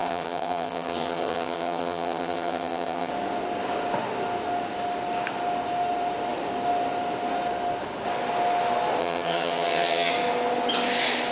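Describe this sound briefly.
Echoing background noise of a station's pedestrian underpass: a steady hum with a held tone.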